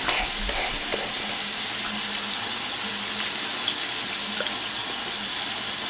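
Water running steadily from a bathroom sink tap.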